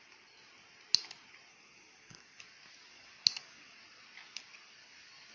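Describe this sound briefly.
Spring-loaded desoldering pump (solder sucker) being cocked and fired against a circuit board's solder joints to lift an IC off the board.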